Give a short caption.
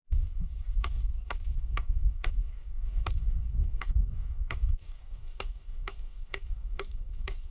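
A fixed-blade knife chopping into a branch laid across a log.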